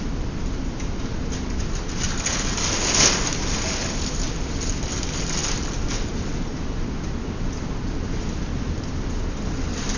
Libertava, Lithuania, in abandoned mansion
abandoned wooden mansion. it's already dangerous to walk inside. roof is half falled down, so the walls. some ambience on the stairs leadng to the second floor...
Utenos apskritis, Lietuva